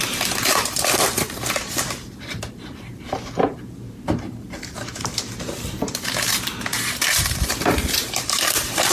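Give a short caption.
Foil wrapper of a Mosaic basketball card pack crinkling and tearing as it is opened by hand, with the cards being slid out and handled.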